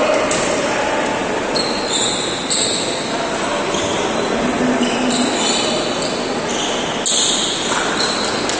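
Indoor volleyball game: a ball bouncing or being struck on the court and several short, high-pitched sneaker squeaks on the floor, over a steady hall background.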